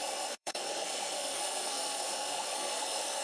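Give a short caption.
Kingtech K140F kerosene-fuelled model jet turbine running on a test bench.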